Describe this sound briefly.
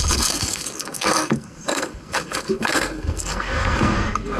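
Fishing reel being cranked to retrieve a lure, a fast whirring clicking in two long stretches.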